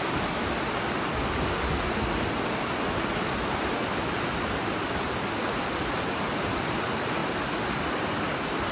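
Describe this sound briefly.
River water rushing over a small rapid, a steady, even rush of white water.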